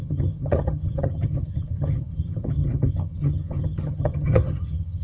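A small bolt being turned with a screwdriver through a drilled hole in the lid of a hard plastic protective case, with light, uneven clicks and soft knocks of the tool and hands on the plastic that die away about five seconds in. A steady low hum runs underneath.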